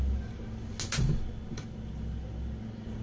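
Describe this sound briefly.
A few sharp clicks and knocks from cake-decorating tools and containers being handled on a worktop.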